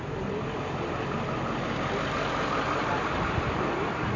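A motor vehicle's engine running, growing a little louder over the first couple of seconds.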